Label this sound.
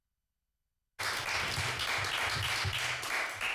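applause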